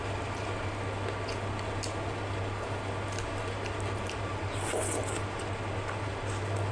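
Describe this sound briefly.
Fingers mixing rice and dal on a plate: scattered sharp clicks of fingers against the plate and soft squishing.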